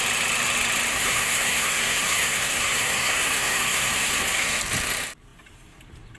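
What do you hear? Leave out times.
Toyota Vios engine running steadily, heard close up at the front strut tower, with no knock from the newly replaced strut mount bearing.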